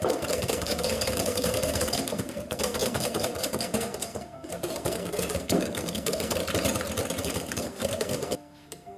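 Wire balloon whisk beating softened butter in a glass bowl: a fast, steady rattle of the wires knocking against the glass, with a few brief pauses. It fades away near the end. The butter is being worked into a soft, creamy pommade.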